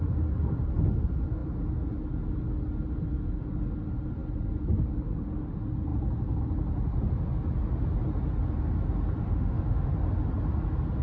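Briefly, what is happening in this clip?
Road and engine noise heard from inside a car cruising at freeway speed: a steady tyre rumble with a low hum.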